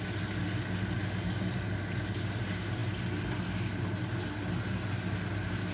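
Steady low machine hum, with pork, potatoes and carrots sizzling in sauce in a nonstick frying pan as a wooden spatula stirs them.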